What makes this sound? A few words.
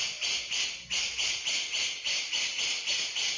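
bulbul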